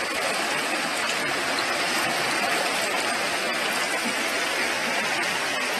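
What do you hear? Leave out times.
Shallow, rocky river flowing fast over stones: a steady, continuous rush of water.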